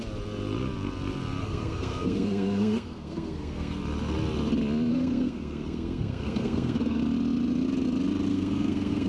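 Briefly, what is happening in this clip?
Husqvarna dirt bike engine revving hard while being ridden, its pitch climbing again and again through the gears with brief throttle chops in between.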